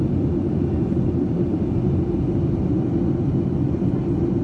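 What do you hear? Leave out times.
Jet airliner cabin noise in cruise-like flight, heard at a window seat over the wing: a steady, deep rush of engine and airflow noise that does not change.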